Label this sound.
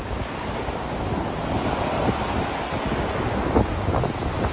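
ocean waves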